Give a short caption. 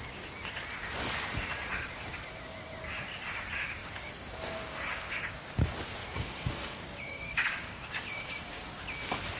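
Crickets chirping: a fast, steady, high-pitched trill that never stops, with scattered light knocks.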